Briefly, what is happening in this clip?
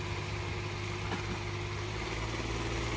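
Yanmar ViO mini excavator's diesel engine running steadily as it digs and loads soil, its pitch shifting slightly now and then.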